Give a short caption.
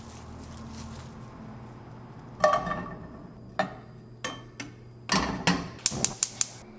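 Kitchen knife chopping a red bell pepper and bok choy on a plastic cutting board.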